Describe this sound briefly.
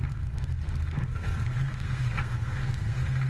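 Rally car's engine driven hard, heard from a camera mounted on the outside of the car, a steady low drone mixed with road and wind noise.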